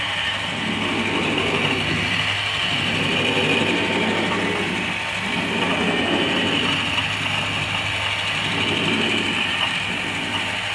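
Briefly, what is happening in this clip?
Drawing machine's mechanism running.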